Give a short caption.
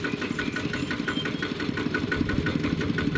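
Single-cylinder diesel engine of a two-wheel power tiller running steadily while hauling a trailer loaded with rice sacks.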